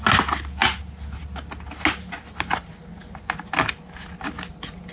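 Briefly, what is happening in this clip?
HP Omen laptop's plastic bottom cover clicking and snapping as its clips are pried loose around the edge.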